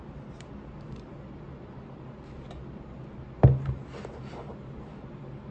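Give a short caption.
Handling noise.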